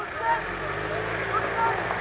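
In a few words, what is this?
armoured vehicle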